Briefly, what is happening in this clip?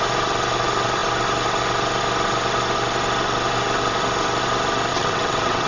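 A steady mechanical hum with a whirring drone that holds level throughout.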